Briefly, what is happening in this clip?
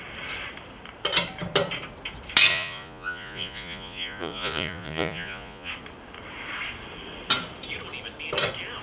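Lug wrench loosening the wheel nuts on a car's steel wheel: scattered, irregular sharp metal clinks and clanks of the wrench on the nuts.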